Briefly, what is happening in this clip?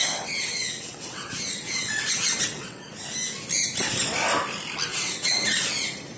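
A flock of sun conures giving many short, shrill squawks and chirps at irregular intervals as they feed together.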